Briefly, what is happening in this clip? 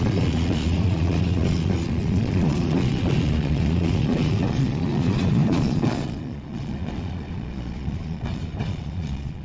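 Freight train of open-top wagons passing close by, the wheels clattering over rail joints.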